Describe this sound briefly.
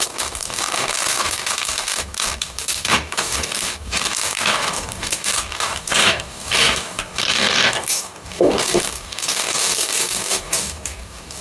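Crinkly plastic wrapper of a bag of Smarties mini eggs being handled and torn open, a continuous crackling rustle with a few louder rips and rattles late on.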